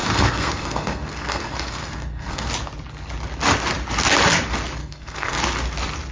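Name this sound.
plastic bag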